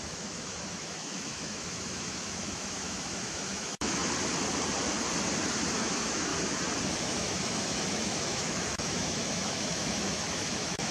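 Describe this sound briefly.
Steady rush of fast-flowing water, in three stretches cut together.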